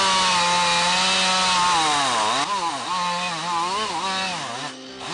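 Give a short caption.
Stihl two-stroke chainsaw cutting through a thick birch log, its engine pitch sagging under load and climbing again.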